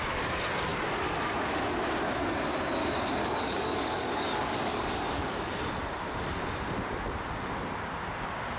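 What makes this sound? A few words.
jet airliner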